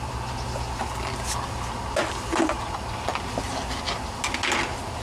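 Beehive equipment being handled and set down: a handful of short, sharp knocks and clatters, irregularly spaced, over a low steady background.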